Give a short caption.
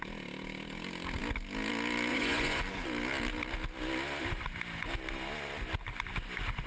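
Dirt bike engine revving up and down through the gears while riding over rough ground, heard from the rider's helmet.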